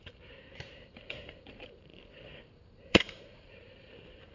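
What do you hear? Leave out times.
Footsteps crunching and rustling through dry leaf litter and undergrowth.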